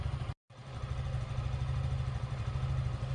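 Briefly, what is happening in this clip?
Suzuki Gixxer 150's 155 cc single-cylinder four-stroke engine idling steadily, the sound broken by four very short gaps.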